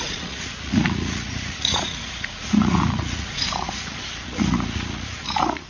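Domestic cat purring quietly, a low rumble that swells and eases about once a second.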